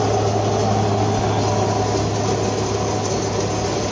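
Industrial hot-air popcorn popping line running: a steady machine hum and whir over a constant low drone.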